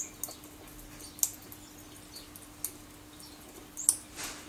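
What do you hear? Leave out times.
Small birds chirping from a cat-TV video played on a laptop's speakers: scattered short, high chirps and a few sharp clicks.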